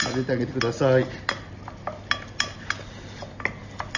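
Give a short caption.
Wooden spatula beating thick choux paste in a stainless steel saucepan, with irregular knocks and scrapes against the pan's side as the eggs are worked into the dough.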